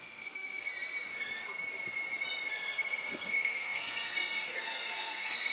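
JR East 651 series limited express train pulling into the platform and slowing, its brakes squealing in several high steady tones. It grows louder as the cars come alongside.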